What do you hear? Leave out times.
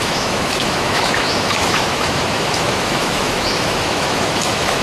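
Forest ambience.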